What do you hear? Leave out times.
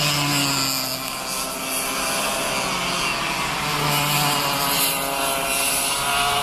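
Cadet racing karts' small two-stroke engines at high revs, their pitch falling and rising again and again as the karts go through the corners.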